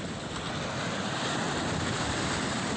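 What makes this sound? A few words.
ocean waves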